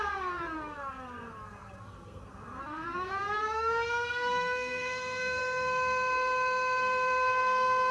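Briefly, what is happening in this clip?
Vixen Horns siren sounding a wail.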